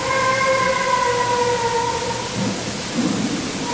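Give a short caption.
A faint, high-pitched voice giving two long, drawn-out wails, each sagging slowly in pitch.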